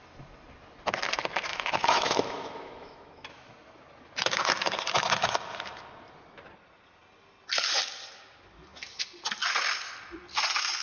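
A car tyre crushing small objects on asphalt one after another: candies, plastic toys and a plastic bottle. The result is about five separate bursts of crunching and cracking, each lasting up to a second or so. Near the end a burst of spraying liquid is heard as the bottle is squashed.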